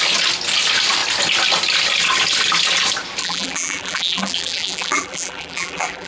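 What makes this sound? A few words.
water tap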